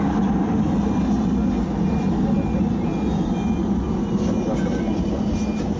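Steady running noise and electrical hum inside the cab of a Siemens Combino tram, with a short high beep repeating about twice a second from about a second in.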